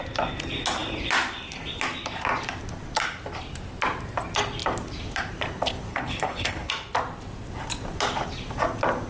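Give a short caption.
Metal spoon stirring a spice paste in a small stainless-steel bowl: a quick, irregular run of light clinks and scrapes against the bowl. A thin, steady high tone sounds behind it in stretches.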